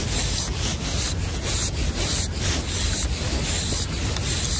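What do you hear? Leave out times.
Dark jacket fabric rubbing and scraping against the camera's microphone: a continuous scratchy rustle dotted with many small clicks, over a low rumble.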